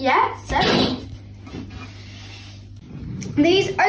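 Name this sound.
speech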